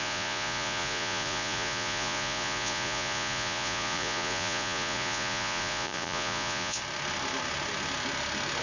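A steady low mechanical hum with an even, repeating low throb, as from a small running motor, broken by two sharp clicks: one just after the start and one about six and a half seconds in.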